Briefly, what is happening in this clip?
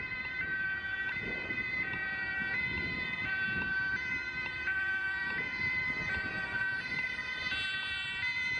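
Road traffic passing.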